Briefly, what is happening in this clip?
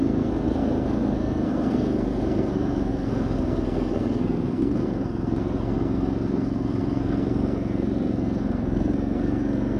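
Predator 212 single-cylinder engine on a riding mower running steadily while the mower drives along, a loud even drone with only small rises and dips.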